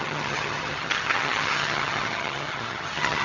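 Ice hockey play on a rink: a steady scraping hiss of skates on the ice, with two sharp clicks about a second in.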